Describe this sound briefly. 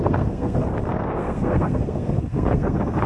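Mountain bike descending a rough dry dirt singletrack at speed: heavy wind noise on the camera's microphone over tyre rumble, with frequent short knocks and rattles as the bike hits bumps.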